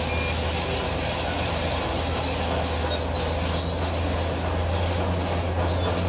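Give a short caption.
Zoomlion crawler bulldozer working gravel: a steady low diesel engine drone, with the steel tracks squealing high above it on and off.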